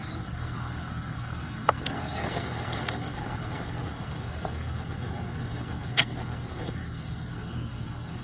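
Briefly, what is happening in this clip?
Open rice-field ambience.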